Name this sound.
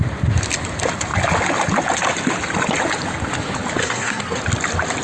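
fish splashing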